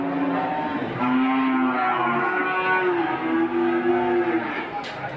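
Cattle mooing: a short low near the start, then a long drawn-out moo lasting about three seconds.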